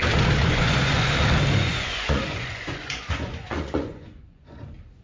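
A truck or similar heavy vehicle engine goes by, loud at first and then fading away over about three seconds, with a few sharp knocks near the middle.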